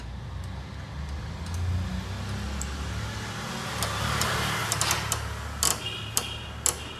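Small ratchet on a car-door brace clicking as its cable is tightened, with louder sharp clicks about twice a second near the end and a low steady hum underneath.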